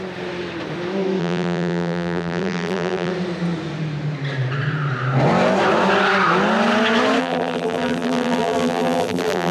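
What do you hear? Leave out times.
BMW E30 M3 Group A rally car's S14 2.3-litre straight-four engine revving hard at speed.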